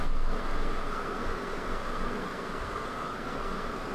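Steady low hiss of room tone and microphone noise, with a brief low rumble in the first half-second and no distinct sounds after it.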